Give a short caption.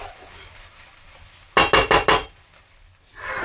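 Wooden spoon stirring minced chicken in a stainless steel frying pan, a soft sizzle with regular scrapes.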